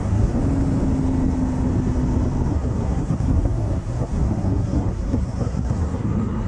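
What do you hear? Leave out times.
Sportbike engine running at a steady cruise, its note drifting slightly up and down, under heavy wind rush on the microphone.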